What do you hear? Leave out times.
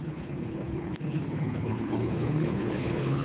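Road traffic passing close by: a steady wash of car and motorbike engines and tyre noise.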